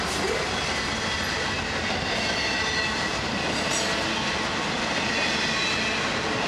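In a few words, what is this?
freight train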